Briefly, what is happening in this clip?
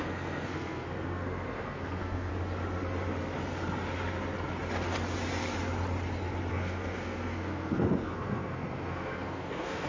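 A boat's engine running with a steady low hum, under wind buffeting the microphone and waves washing at sea.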